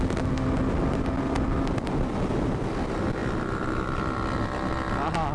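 Motorcycle engine running at road speed, with heavy wind rumble on the microphone. A steadier, higher engine note holds from about halfway through until near the end.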